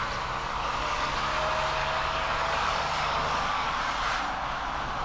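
Heavy diesel trucks passing at highway speed, with a steady engine drone under broad tyre noise.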